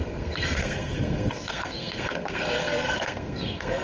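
Small electric gear motors of an RC toy excavator whining as the boom lifts and the claw opens, with a few sharp clicks; the whine is clearest for about a second near the end.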